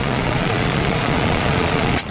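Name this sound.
car engine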